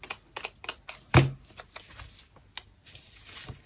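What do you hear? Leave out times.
Paper scraps being handled and shuffled on a cutting mat: soft rustling and small scattered taps.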